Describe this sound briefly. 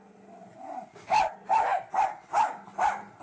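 Small dogs barking and growling in rough play with a puppy.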